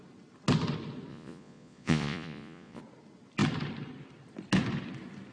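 Basketball bouncing on a hardwood gym floor: four loud bangs about a second and a half apart, each trailing off in the big hall's echo.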